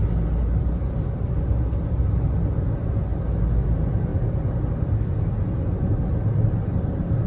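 Steady road and engine rumble heard from inside a car's cabin while it drives along a highway.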